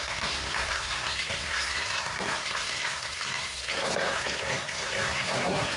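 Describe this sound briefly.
Sev, strands of gram-flour batter, deep-frying in hot oil in a kadhai: a steady sizzle with fine crackling throughout.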